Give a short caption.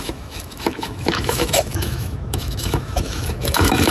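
Pliers working a plastic clip off the radiator fan wiring harness: scattered small clicks and rattles.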